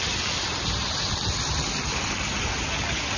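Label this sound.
wind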